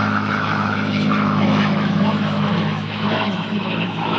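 P-51 Mustang fighter's V12 piston engine and propeller droning steadily as it flies a display pass, its pitch wavering slightly in the second half.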